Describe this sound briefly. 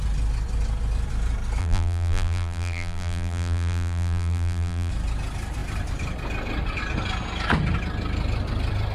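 1929 Ford Model A's four-cylinder flathead engine running as the dump truck drives slowly, heard mostly from inside the cab.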